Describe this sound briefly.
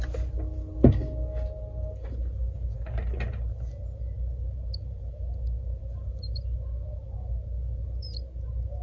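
Precision screwdriver driving small screws into a laptop's internal metal bracket: faint squeaks and ticks over a steady low hum.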